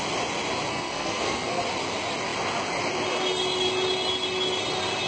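Fast-flowing floodwater rushing in a steady, loud wash around partly submerged cars. A faint steady tone joins about three seconds in.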